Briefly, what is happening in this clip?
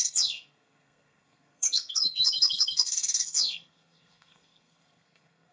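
Domestic canary singing.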